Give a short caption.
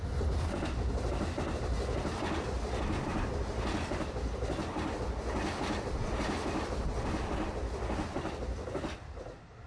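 Electric train passing over a level crossing.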